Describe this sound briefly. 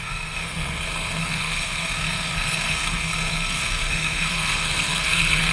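Motorcycle engine running steadily on the move, with wind and road noise over the microphone.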